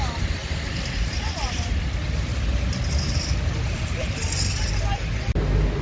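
Several garden rakes scraping and rustling through fallen leaves on grass in irregular strokes, over a steady low rumble and faint distant voices.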